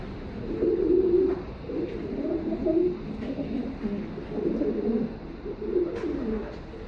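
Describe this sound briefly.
Domestic racing pigeons cooing, many low overlapping coos one after another.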